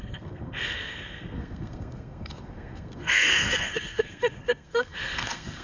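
Wind buffeting the microphone throughout, with a brief loud scrape about three seconds in and a short burst of laughter, several quick 'ha' pulses, between four and five seconds.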